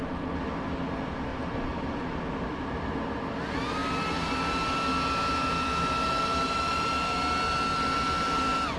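Lenovo x3550 M4 server's cooling fans spinning up at power-on to a high, steady whine, held for about five seconds, then winding down suddenly as the server shuts itself off on a fan error. The owner suspects the error comes from two empty fan slots. A steady hum of other rack servers runs underneath.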